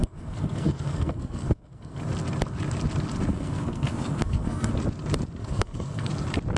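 Wind buffeting the microphone of a camera moving along at running pace, a steady low rumble with a few faint clicks scattered through it.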